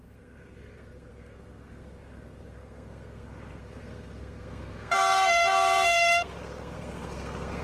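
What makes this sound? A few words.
freight train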